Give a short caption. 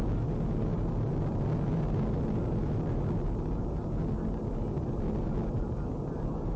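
Steady low rumble of a car driving at highway speed, heard from inside the cabin: tyre and engine noise.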